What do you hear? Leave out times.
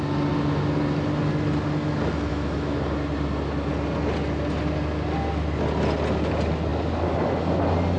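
Side-by-side UTV engine running under way on a dirt road, recorded from inside the open cab. Its note steps up and down several times as the throttle changes.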